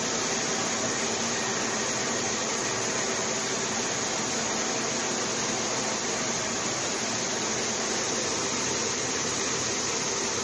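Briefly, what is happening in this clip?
Steady, even running noise of a line of waste-clothing tearing and opening machines, whose fans blow the torn fibre through overhead steel ducts, with no distinct knocks or changes.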